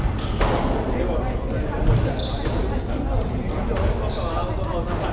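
A squash rally: a squash ball struck by racket and rebounding off the walls gives a few sharp cracks, the loudest about half a second in, while shoes squeak briefly on the wooden court floor in the middle and near the end.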